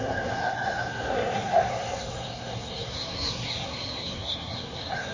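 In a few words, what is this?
rooster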